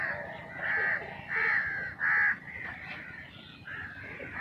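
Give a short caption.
Crows cawing over and over: a string of short, harsh caws, about eight in quick succession.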